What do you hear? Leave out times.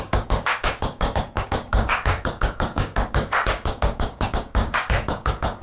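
Tap shoes' metal taps striking a wooden floor in a fast, unbroken stream of toe and heel beats, a tap drill danced without pause.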